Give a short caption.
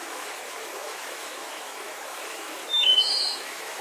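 Waterfall rushing steadily.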